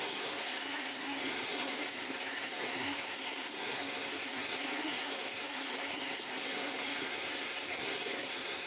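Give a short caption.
Bench grinder running while wooden knife-handle slabs are pressed against its wheel to square their edges, the grinding noise coming and going over the steady motor hum.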